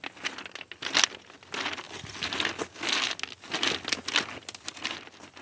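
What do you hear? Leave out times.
Footsteps on a beach of loose rounded pebbles: the stones crunch and grind under each step at a steady walking pace.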